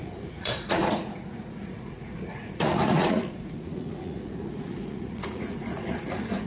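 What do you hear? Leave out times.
Wire whisk stirring flour and water into a batter in a ceramic bowl.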